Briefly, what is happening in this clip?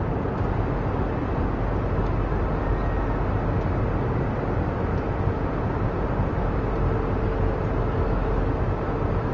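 Airliner cabin noise in flight: a steady, even low rumble of engines and airflow, with a faint constant hum.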